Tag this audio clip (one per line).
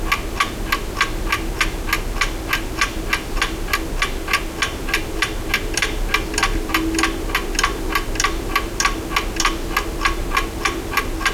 clock
tick
ticking